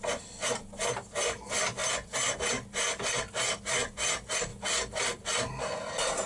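Threaded outer barrel of an airsoft Barrett M82A1 replica being unscrewed by hand, rasping on its thread in even strokes of about three a second, one for each turn of the hands. It stops about five and a half seconds in.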